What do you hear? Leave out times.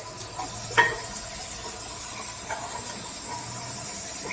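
Thin stream of water running from an old metal cross-handle tap into a ceramic washbasin.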